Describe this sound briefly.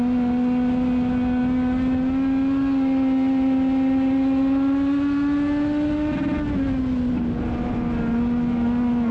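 Legends race car's Yamaha four-cylinder motorcycle engine heard from inside the car at racing speed.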